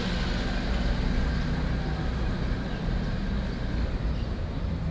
Jiaoxi Station, 礁溪鄉 - In the Square
Sitting in front of the station square, Very hot weather, Traffic Sound